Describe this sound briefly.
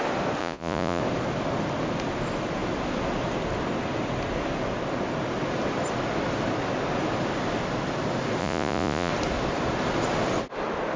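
Blizzard wind blowing steadily, with wind buffeting the microphone, broken by a few momentary dropouts.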